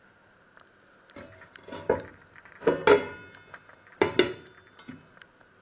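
Stainless steel pot lid clattering against the rim of the pan as it is handled and set on. There are a few metallic clanks with ringing between about one and a half and four and a half seconds in, the loudest about two and a half seconds in.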